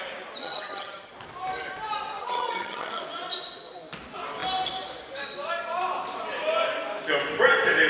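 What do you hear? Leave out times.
Basketball bouncing on a hardwood gym floor in live play, among voices of players and spectators and short high squeaks, all echoing in a large hall.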